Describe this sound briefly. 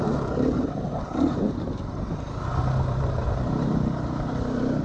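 Dirt bike engine heard close up from on the bike as it rides a motocross track.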